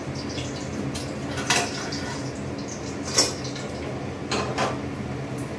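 Metal kitchenware clinking: about four short, sharp clinks of steel utensils against pots and pans, the loudest about halfway through, over a steady low hum.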